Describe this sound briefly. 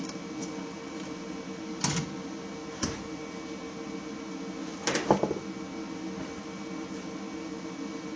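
Steady machine hum with a few sharp clicks and clunks as a welder's ground clamp, MIG gun and a steel chaincase half are handled on a sheet-metal welding bench.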